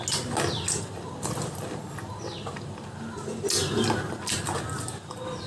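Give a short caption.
Crisp crunches of a red slate bar being chewed: a few sharp cracks at irregular intervals.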